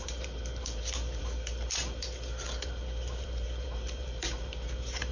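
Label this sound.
paper handling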